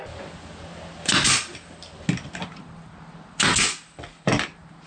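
Pneumatic nail gun from a Porter-Cable compressor/nailer kit firing nails into a plywood drawer box as it is assembled: a few sharp shots spread over several seconds, with two or three quieter ones between them.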